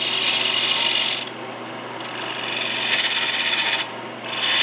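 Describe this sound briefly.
Turning tool cutting into a mahogany blank spinning on a wood lathe, hollowing out a bowl's inside.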